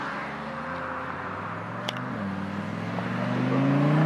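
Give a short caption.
Lamborghini Huracán Performante's V10 with a Ryft exhaust revving and accelerating hard, its pitch rising and falling several times.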